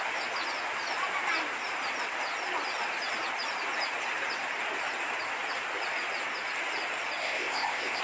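Muddy floodwater rushing steadily, with many birds chirping over it.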